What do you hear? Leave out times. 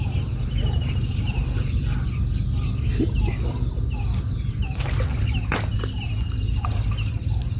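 Birds calling over and over with short, high, dipping chirps, over a steady low rumble, with a few sharp clicks.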